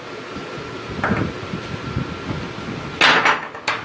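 Wooden rolling pin knocking against a round wooden pastry board while dough is rolled out: a light knock about a second in, then three sharper knocks close together near the end.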